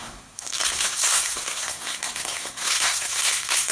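Shiny crinkly wrapper being pulled and torn open by hand: a run of irregular crinkling rustles starting about a second in, loudest near the end.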